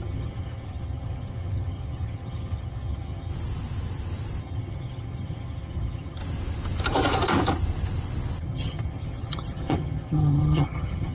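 Clicks from a 1964 Hermes Ambassador manual typewriter's mechanism, a short run of them ending in one sharp clack about seven and a half seconds in, then a few lighter clicks near the end, over a steady high hiss.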